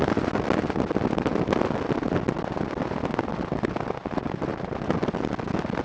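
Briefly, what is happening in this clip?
Wind buffeting the microphone of a camera mounted on a motorcycle at road speed: a steady, rough rushing over the running noise of the motorcycle.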